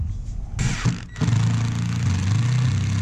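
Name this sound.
cordless drill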